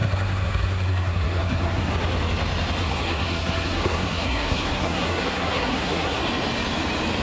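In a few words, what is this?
passenger train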